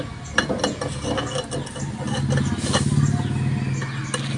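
Irregular metal clinks and knocks of tractor dry disc brake parts being handled and fitted: the brake discs and plates clattering against each other and the axle brake housing, over a steady low hum.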